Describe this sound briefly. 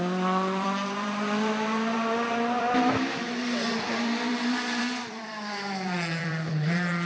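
Ford Escort Mk2's naturally aspirated 2.5-litre Cosworth YB four-cylinder racing engine at high revs. Its pitch climbs and drops again and again as it is driven hard through the gears.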